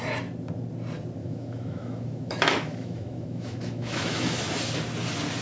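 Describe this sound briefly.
Valchromat panels slid and rubbed against each other and the bench as they are fitted together, with a few knocks.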